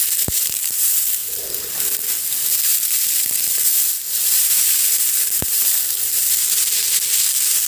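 Dry, dead plant stalks rustling and crackling as they are pulled up by hand, with three sharp clicks spread through it.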